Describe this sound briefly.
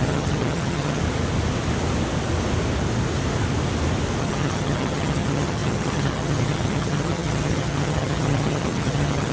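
River rapids rushing steadily, white water pouring and churning over a rocky drop.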